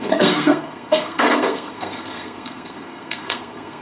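Steel cookware clanking: a few knocks as a steel bowl and kadai are handled and set on a gas stove, the loudest about half a second in with a short metallic ring. Two faint clicks follow near the end.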